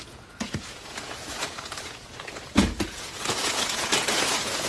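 Plastic packaging crinkling and rustling as party supplies are handled, with scattered light clicks, a single knock near the middle, then steadier crinkling.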